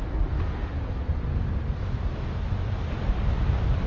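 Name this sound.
motorboat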